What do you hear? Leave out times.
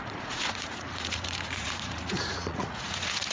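Plastic bubble wrap crinkling and crackling as it is handled, cut with a knife and pulled off a small cardboard box, with sharp crackles throughout.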